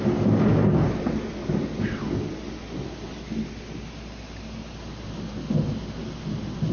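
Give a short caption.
Thunder rumbling.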